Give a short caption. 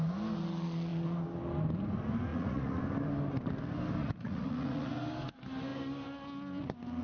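Rally cars racing through a circuit stage one after another, their engines revving hard and dropping back through gear changes as they brake and accelerate through the corners, with some tyre squeal.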